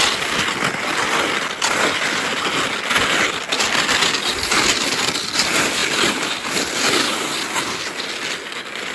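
Salomon cross-country skis scraping and crunching over icy, crusted snow, a continuous hissing crunch that rises and falls with the strides and stops shortly before the end.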